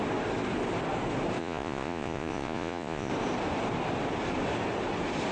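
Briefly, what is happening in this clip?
New York City subway car running at speed, heard from inside the car: a steady, loud rumble of wheels on the rails with a few faint clicks.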